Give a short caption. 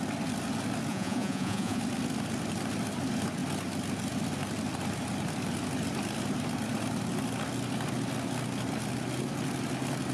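Two Rolls-Royce Merlin V12 aero engines running steadily on ground-run stands, their propellers turning.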